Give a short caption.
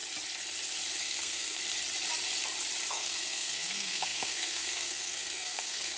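Chicken pieces sizzling steadily as they fry in oil in a nonstick pan. A spatula knocks and scrapes lightly a few times as it turns them.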